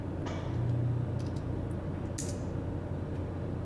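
A few faint computer keyboard keystrokes over quiet room tone, with one sharper click about two and a half seconds in.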